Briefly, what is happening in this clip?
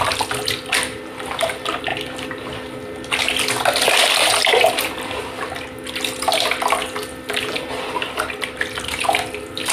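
Hands squeezing and kneading thin, watery mud in a plastic basin, making irregular wet squelches and splashes.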